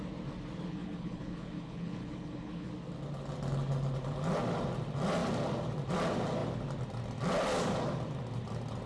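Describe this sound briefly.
Lotus Elise GT1's 5.7-litre Corvette V8 idling during its warm-up.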